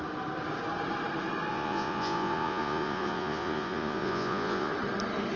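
Daejeon Metro Line 1 subway train running through a tunnel: a steady noise of wheels on rail with a faint steady hum of several tones, a few faint high ticks, and loudness rising slightly.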